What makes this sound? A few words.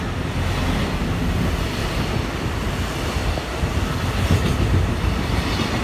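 freight train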